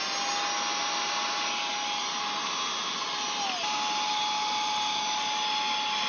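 Cordless handheld car vacuum running at full speed: a steady high motor whine over rushing air. The whine dips briefly about three and a half seconds in and then holds steady again. Its suction is pretty strong.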